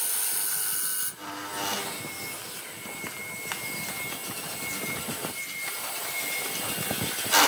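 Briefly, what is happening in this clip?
Workshop sounds: wooden pieces and hand tools clicking and knocking on a workbench.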